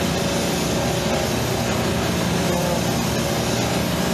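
Steady hiss of a brazing torch flame held on a copper refrigerant line, over the steady hum of a running refrigeration compressor rack.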